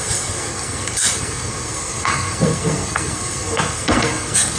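Wooden spoon stirring sauce in a stainless-steel saucepan, giving scattered light knocks and scrapes against the pan.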